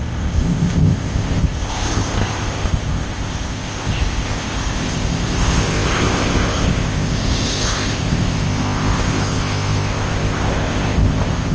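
Wind buffeting the microphone of a moving vehicle, a loud, steady low rumble with an engine drone beneath it.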